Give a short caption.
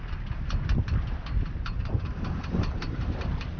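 Wind buffeting the microphone of a small sailboat under sail, a low, uneven rumble, over the rush of water along the hull, with a fast, uneven ticking rattle throughout.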